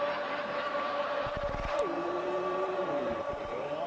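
Two men's voices holding long chanted notes at once, one steady and the other dropping to a lower pitch about halfway and sliding down further near the end, with a few low conga thumps.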